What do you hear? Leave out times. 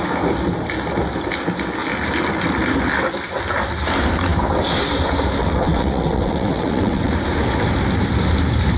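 A thunderstorm soundtrack of steady rain and deep rumbling thunder with heavy bass, played through a Klipsch Bar 40 soundbar and its wireless subwoofer.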